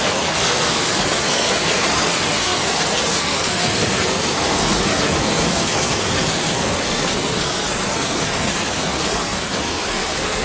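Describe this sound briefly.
Steady rain, an even hiss of falling drops with no breaks or changes.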